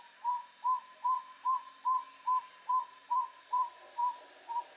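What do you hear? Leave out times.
Tody motmot singing.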